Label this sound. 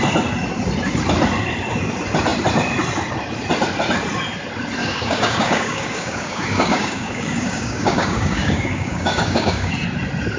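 freight train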